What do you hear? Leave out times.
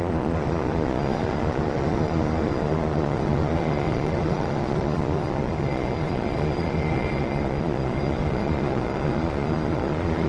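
Boeing 737 jet engines running steadily, a broad even noise with a faint high whine over it.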